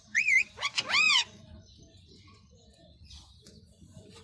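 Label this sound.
parakeet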